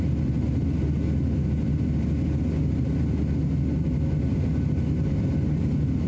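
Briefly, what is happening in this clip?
Steady roar of engine and airflow noise inside the cabin of a Southwest Airlines Boeing 737 in flight, heavy in the low range.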